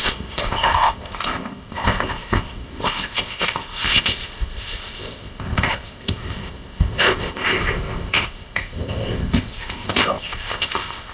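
Red cardstock being scored on a Stampin' Up paper trimmer, the scoring head sliding along its rail, then the card folded and creased by hand: a run of scrapes and rubs, with a few sharp clicks in the second half.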